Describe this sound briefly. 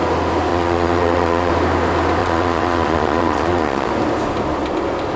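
Suzuki Cappuccino's turbocharged 657 cc three-cylinder F6A engine at full track pace, heard from inside the cabin. The revs climb repeatedly through the gears.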